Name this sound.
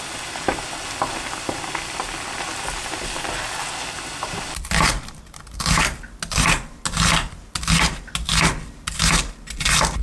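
knife chopping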